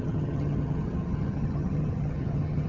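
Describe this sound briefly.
Steady low rumble of an Airbus A380-800 heard from inside the economy cabin, the engine and airflow noise holding at an even level throughout.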